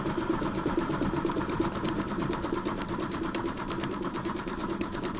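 Washing machine drum spinning fast in its spin cycle, heard from a camera riding inside the drum: a loud, steady whir with rapid, evenly spaced rattling clicks.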